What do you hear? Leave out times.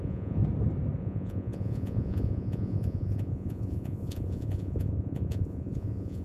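Car driving at low speed, heard from inside the cabin: a steady low rumble of engine and tyre noise.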